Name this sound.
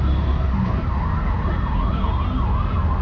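siren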